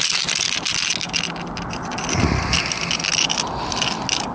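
Splashing and crackling as a hooked speckled trout dangles and wriggles at the water's surface and is grabbed by hand, fading to light handling scrapes with one dull thump about two seconds in.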